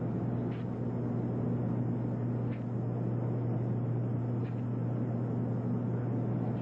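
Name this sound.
hum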